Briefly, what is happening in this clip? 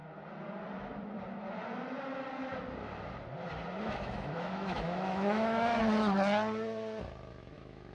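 Toyota Yaris rally car's 1.6-litre turbocharged four-cylinder engine approaching at speed, its revs climbing and dropping with gear changes and growing louder.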